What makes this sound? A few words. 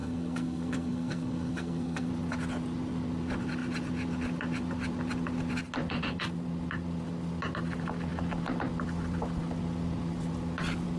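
knife chopping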